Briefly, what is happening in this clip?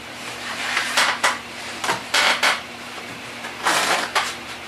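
Playing cards being table riffle-shuffled on a cloth close-up mat: several short riffling rustles, with sharper taps and clicks between them as the halves are pushed together and the deck is squared.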